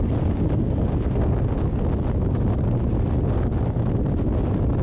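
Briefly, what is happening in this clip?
Wind rushing over the microphone at an open coach door, over the steady running rumble of the Amrit Bharat Express passenger train at speed.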